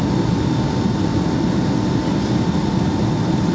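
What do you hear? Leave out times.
Steady cabin roar inside a Boeing 757-200 on approach with flaps extended, heard from a window seat by the wing: engine and airflow noise with a faint steady whine over it.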